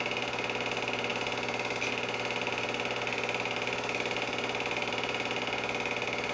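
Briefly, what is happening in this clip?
Film projector running: a steady mechanical whir and clatter of the motor and the film advancing through the gate.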